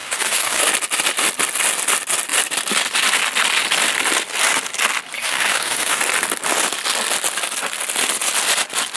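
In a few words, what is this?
plastic bag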